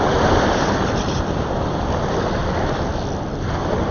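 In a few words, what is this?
waves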